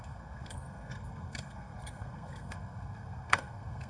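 Horse walking under saddle in soft sand, with faint scattered clicks and ticks of the tack and one sharp click about three and a half seconds in, over a low steady rumble.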